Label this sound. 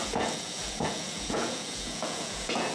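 cooking stick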